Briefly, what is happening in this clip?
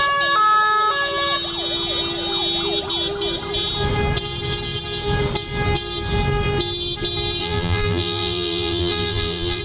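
Many vehicle horns held down together with police sirens.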